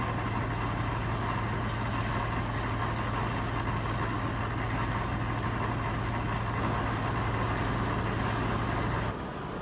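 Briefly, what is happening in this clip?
Felt factory machinery running with a loud steady hum from the carding machine.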